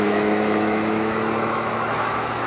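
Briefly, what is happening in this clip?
BMW i8 hybrid sports car prototype driven hard on a race track, its turbocharged three-cylinder petrol engine note rising and falling as it accelerates and eases off through corners, with tyre noise on the tarmac.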